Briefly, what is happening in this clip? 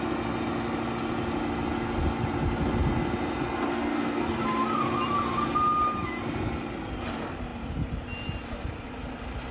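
Mack LR front-loader garbage truck running as it pulls past and drives off.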